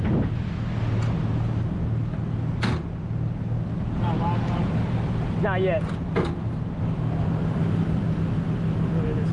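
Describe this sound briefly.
A vehicle engine idles steadily, a constant low hum, under scattered sharp clicks and knocks as a kinetic recovery rope and soft shackle are handled in a pickup bed.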